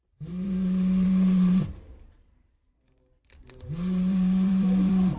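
Mobile phone inside a covered plastic beaker buzzing with an incoming call: two long buzzes, each rising in pitch as it starts and dropping as it stops, about two seconds apart.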